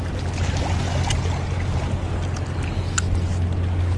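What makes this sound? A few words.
engine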